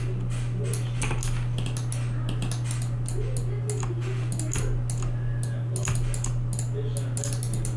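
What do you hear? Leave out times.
Computer keyboard keystrokes and mouse clicks, irregular and scattered, over a steady low hum.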